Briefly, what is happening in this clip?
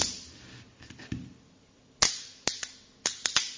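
10 mm neodymium magnet balls snapping together: about a dozen sharp metallic clicks and clacks at irregular intervals, some coming in quick pairs or triplets, as clusters of balls are snapped onto a growing ball-shaped sculpture.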